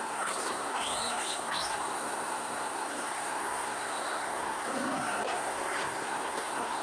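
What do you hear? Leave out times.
Steady high-pitched insect drone.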